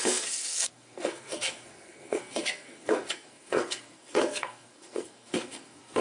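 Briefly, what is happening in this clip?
Plastic cling wrap crinkling as it is pulled off a bowl of raw chicken gizzards, with a dense crackle that stops abruptly.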